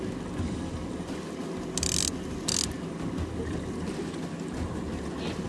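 Fishing boat underway: a steady low rumble of engine and water, broken about one and a half and two and a half seconds in by two short loud hissing bursts.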